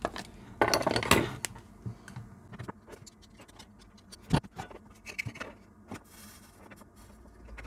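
Flux jar and a thin metal tool being handled against a tinplate modulator can on a cutting mat: scattered small clicks and knocks, with a short scraping rasp about half a second in, as flux is applied to the can before soldering.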